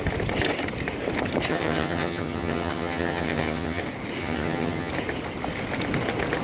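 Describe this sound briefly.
Electric mountain bike rolling fast over a dirt singletrack: tyres on dirt with the bike rattling and clicking over the rough ground.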